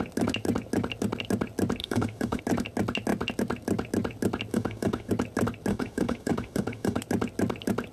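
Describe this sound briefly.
Scratch-built flame licker (vacuum) engine running, its piston and valve giving a rapid, even clacking on every stroke as it sucks in the flame.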